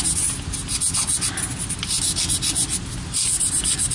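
Utility-knife blade scraping and shaving the cut edge of a styrofoam ball half: short runs of rapid, light scratchy strokes with brief pauses between them.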